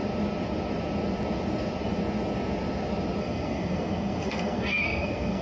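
A blue-backed parrot gives one short call about five seconds in, just after a faint click, over a steady low background hum.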